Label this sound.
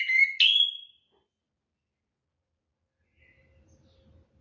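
thrush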